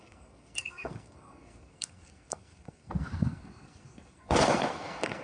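Fireworks going off: a few faint pops, a muffled boom about three seconds in, then a loud sudden bang about four and a half seconds in that trails away, and another bang at the very end.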